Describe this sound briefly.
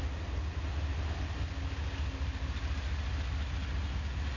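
Norfolk Southern diesel locomotives hauling a train of passenger cars past at track speed: a steady low engine rumble.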